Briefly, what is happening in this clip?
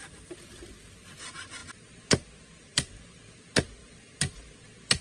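Machete chopping wood.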